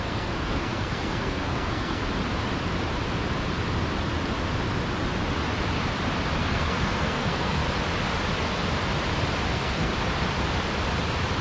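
Steady rush of a waterfall and river rapids tumbling over rock, an even roar that holds at the same level throughout.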